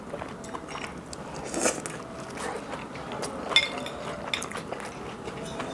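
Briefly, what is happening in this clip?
A person chewing and biting food close to the microphone, with scattered small clicks and a few sharper clinks, likely cutlery or dishes, over a steady low background.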